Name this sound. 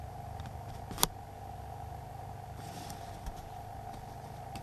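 hum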